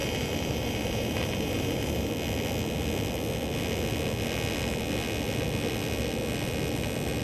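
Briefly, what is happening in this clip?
Steady buzzing hiss of an AC TIG arc welding aluminum from a Lincoln Square Wave TIG 200, with the Ranger 260MPX welder/generator's engine running underneath.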